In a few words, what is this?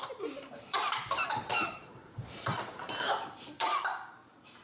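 cough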